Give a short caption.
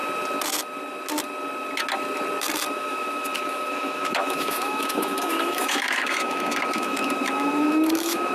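MIG welder tacking a steel patch into thin sheet metal of a VW Bus door.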